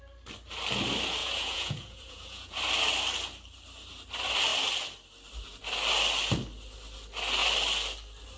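Carpet grooming rake dragged through the carpet pile in six strokes, about one every second and a half, each a scratchy brushing sound, some with a soft thud as the head is set down. This is grooming the carpet pile after a low-moisture cleaning.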